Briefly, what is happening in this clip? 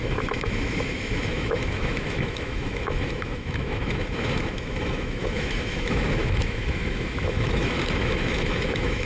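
Gale-force wind buffeting the microphone and breaking seas rushing past the hull of a Contessa 32 sailboat running dead downwind in a force 7 gale, surging and easing with the waves. Scattered sharp clicks and knocks cut through now and then.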